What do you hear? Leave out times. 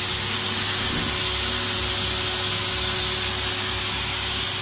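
Electric air pump running steadily, blowing air through a corrugated hose into the tube of an inflatable PVC boat: a constant hiss with a thin high whine.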